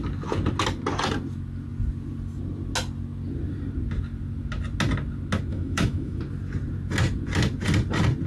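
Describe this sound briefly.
Hand screwdriver undoing the screws that hold the power-supply board in a Sony BDP-S185 Blu-ray player's metal chassis.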